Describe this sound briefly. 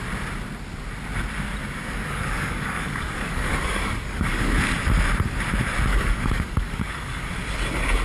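Wind rumbling on the microphone of a camera skiing downhill, with the hiss of skis carving on packed snow that swells and fades with the turns.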